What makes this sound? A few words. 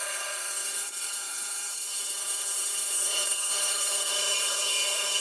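welding arc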